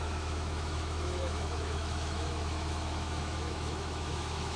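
Kubota combine harvester's diesel engine idling with a steady, even low hum.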